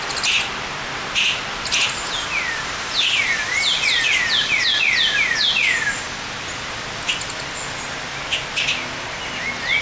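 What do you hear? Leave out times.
Chickadees calling at a birdhouse: rapid runs of short, high chirps, each falling in pitch.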